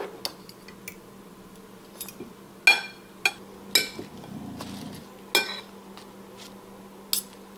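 Metal salad servers clinking against a ceramic serving bowl and plate while salad is served. There are about half a dozen sharp clinks, three of them loud and ringing, with a faint steady hum underneath.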